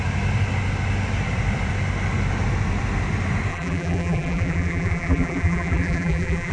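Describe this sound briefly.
Cessna 172's piston engine and propeller droning steadily, heard inside the cabin through the landing approach.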